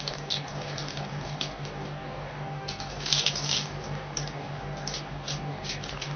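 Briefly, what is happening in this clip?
Steady low hum of an ice cream roll machine's cold plate, with scattered light clicks and scrapes of metal utensils working the ice cream.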